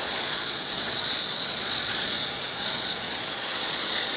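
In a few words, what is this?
angle grinder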